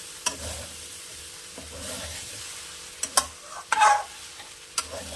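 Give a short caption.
Metal spatula scraping and clinking against a metal kadai as vegetables are stir-fried, over a steady sizzle.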